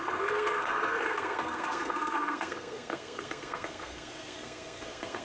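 Hand-crank generator whirring as it is turned, with fast small ticks from its gearing and a tone that wavers with the crank speed; about two and a half seconds in it slows and fades as the cranking stops.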